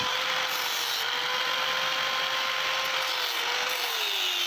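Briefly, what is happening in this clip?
Angle grinder grinding the edge of a cast aluminium dagger blank: a steady grinding hiss over the motor's whine, which sags in pitch again and again as the disc is pressed into the metal and climbs back when the pressure eases.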